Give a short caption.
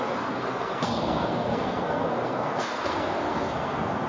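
Ice hockey play in a rink: a steady wash of arena noise with a few sharp clacks and scrapes of sticks, puck and skates on the ice.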